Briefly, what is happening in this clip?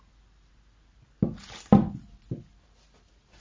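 Handling noise as a stretched canvas is lifted, tilted and shifted on a plastic-sheeted table.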